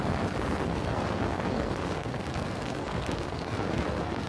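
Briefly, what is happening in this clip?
Wind buffeting the microphone: a steady low rumble with no pauses.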